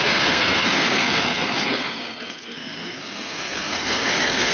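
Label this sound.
freight train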